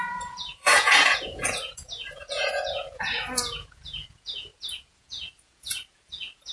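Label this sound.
bird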